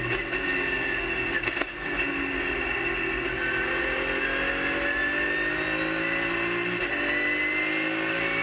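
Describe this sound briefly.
Race car engine heard from inside the cockpit, pulling up through the revs on the straights and falling away under braking, over and over, with a steady high whine throughout.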